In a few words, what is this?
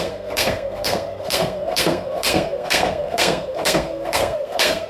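jump rope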